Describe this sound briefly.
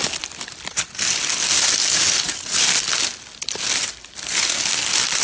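Dry fallen leaves crackling and rustling in irregular bursts as a hand pushes through the leaf litter and clears it away from a porcino mushroom.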